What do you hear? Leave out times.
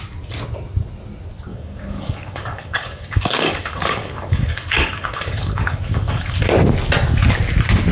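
Siberian husky chewing a piece of raw chicken: wet chewing broken by several sharp crunches.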